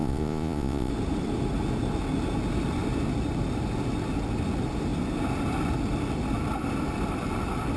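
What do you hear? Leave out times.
Cessna 172RG gliding in and landing with the engine throttled back for a simulated engine failure: a steady low rumble of the idling engine, propeller and rushing air.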